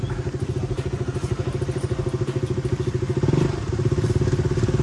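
Motorcycle engine running with a fast, even beat, a brief louder moment about three and a half seconds in, then running a little louder.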